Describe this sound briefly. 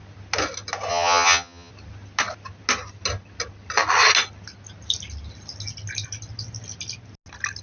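A knife slicing raw meat on a wooden cutting board.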